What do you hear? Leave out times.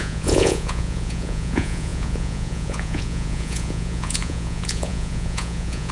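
A person sipping hot tea from a small cup.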